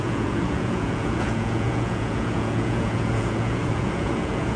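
Steady hum inside an Alstom R160A subway car standing still in a tunnel: the car's air-conditioning and onboard equipment running, with a few steady low tones under an even noise.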